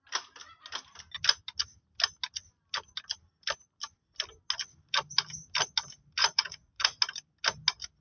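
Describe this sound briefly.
A hand tool scraping and digging at gravelly dirt.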